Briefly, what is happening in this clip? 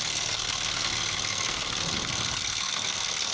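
3rd-gen Cummins common-rail turbo diesel idling steadily with its valve cover off, the open valve train adding to the diesel clatter.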